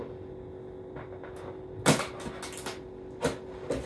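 Handling noises: a sharp click about two seconds in, then a few lighter clicks and taps and another knock near the end, over a faint steady hum.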